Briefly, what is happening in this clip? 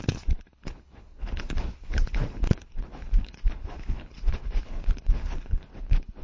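Dry grass and dead stems crunching and rustling as a cat wearing a small action camera moves through them, with the camera scraping against its fur. Irregular crackles and scrapes follow one another closely, with a few louder bumps.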